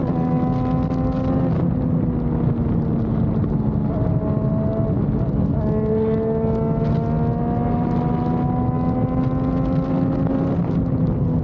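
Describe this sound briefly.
Motorcycle engine running at road speed, its pitch climbing slowly and dropping back several times, with steady wind rush over the microphone.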